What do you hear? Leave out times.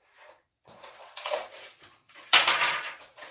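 Clear plastic blister tray of die-cast toy cars being handled and lifted off a table: irregular bursts of plastic crinkling and knocking.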